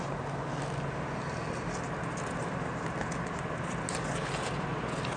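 Folded paper raffle slips rustling as a plastic tub holding them is shaken, then a single slip being unfolded with light crinkling clicks.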